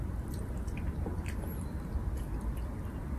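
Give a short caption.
Close-miked chewing of a man eating rice and soup with his hands, with scattered short mouth clicks and smacks throughout. A low steady hum runs underneath.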